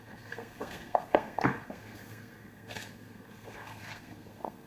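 Pages of a paperback colouring book being turned and handled. A quick cluster of crisp paper rustles and snaps comes about a second in, with fainter rustles afterwards.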